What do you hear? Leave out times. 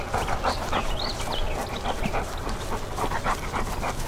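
Golden retriever panting in quick, even breaths.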